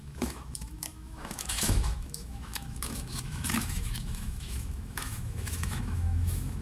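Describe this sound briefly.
Cardboard box being unpacked by hand: the plastic wrap and tape are peeled and torn off and the flaps pulled open, a run of irregular crinkles, scrapes and sharp clicks over low handling bumps.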